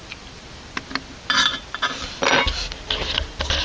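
Small parts and tools being handled and set down on a workbench: a scatter of light clicks and clinks, the loudest about two and a half seconds in.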